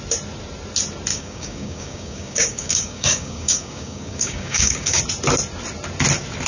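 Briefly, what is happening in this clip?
Scissors snipping through a stiff sheet of plastic canvas.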